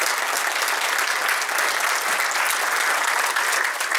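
Audience applauding: many hands clapping, holding at a steady level.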